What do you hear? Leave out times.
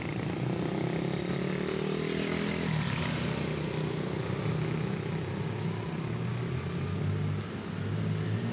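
Street traffic: motorcycle and car engines running and passing.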